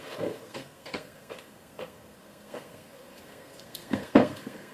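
Light clicks and taps from objects being handled and set down on a workbench, with a louder knock about four seconds in.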